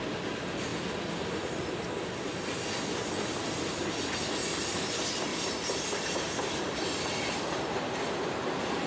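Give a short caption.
Freight train of loaded centerbeam lumber flatcars rolling past: a steady rumble and clatter of steel wheels on rail, with a few brief, faint wheel squeals.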